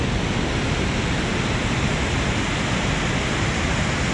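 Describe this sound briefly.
Loud, steady rush of a whitewater river cascade pouring over boulders.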